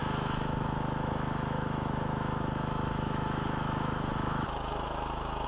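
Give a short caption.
Small petrol motor-cultivator (garden tiller) engine running steadily as it works the soil.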